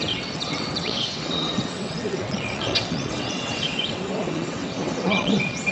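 Birds chirping and calling, many short high chirps and whistles over a steady background hiss of open-air ambience.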